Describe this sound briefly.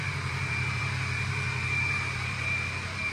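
Ford 6.0 L Power Stroke V8 turbo-diesel idling steadily, with a deep engine rumble under a steady high-pitched turbo whistle. The loud whistle comes from a 10-blade turbo swapped in from a 2003 F-250.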